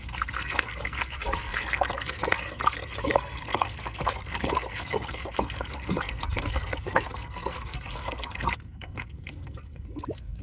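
New engine coolant poured into a car radiator: a steady liquid pour that starts just after the beginning and stops about eight and a half seconds in.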